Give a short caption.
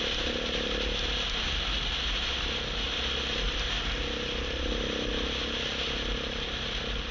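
KTM 500 EXC dirt bike's single-cylinder four-stroke engine running under way on a dirt trail, with wind buffeting the microphone.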